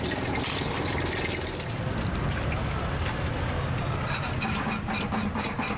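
Busy street noise: an engine running with a steady rush of noise, and a quick run of clicks and clatter from about four seconds in.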